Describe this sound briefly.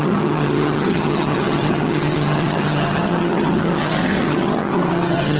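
Several VW Beetle race cars with air-cooled flat-four engines running hard together, their engine notes rising and falling against each other.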